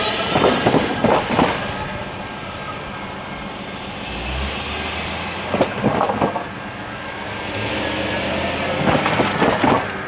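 Cars and a van driving over a railroad grade crossing, their tyres thumping over the rails in three quick clusters, with engines passing and pulling away.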